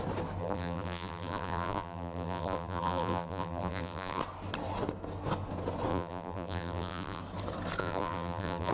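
Soft, frosty ice being bitten and chewed close to the microphone: a dense, irregular run of crisp crunches and crackles.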